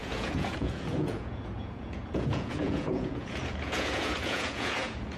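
Cardboard shipping box being opened and handled: a sharp snap at the start, then cardboard and packing rustling and scraping, in bursts about halfway through and again near the end.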